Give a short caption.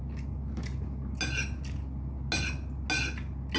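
Metal fork and spoon clinking and scraping on a ceramic plate while a person chews a mouthful of instant noodles.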